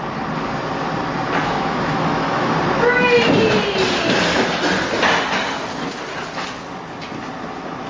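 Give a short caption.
Plastic-and-wire dog crate doors clattering, with a couple of brief high falling squeals.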